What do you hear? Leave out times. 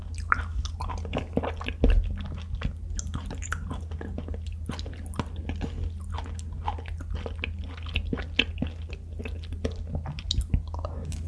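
Close-miked eating sounds: soft, wet chewing of raw tuna sashimi.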